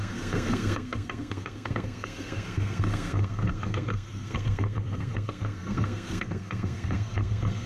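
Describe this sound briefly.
Stand-up jet ski's engine running at speed through turns, a steady low drone that wavers with the throttle. Water spray hisses and slaps against the hull throughout.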